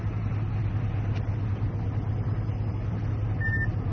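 A steady low engine hum over even outdoor noise, with one short high beep about three and a half seconds in.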